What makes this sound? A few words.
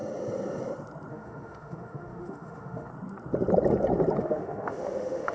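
boat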